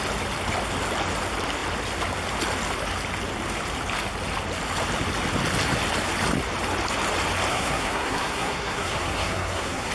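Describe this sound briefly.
Steady wind rumbling on the microphone over the wash of choppy sea water, with a few faint splashes.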